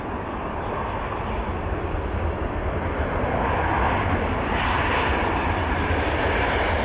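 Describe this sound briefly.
Airbus A320-211 jetliner on approach to land, its CFM56 engines giving a steady rumble with a faint whine.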